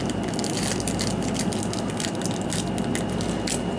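A foil trading-card pack wrapper being torn open by hand, with scattered short crinkles and crackles; the sharpest crackle comes near the end.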